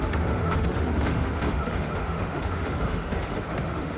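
Bure Valley Railway's 15-inch gauge steam locomotive No. 7 'Spitfire' and its tender running slowly past, a low rumble with irregular sharp clicks from the wheels on the track.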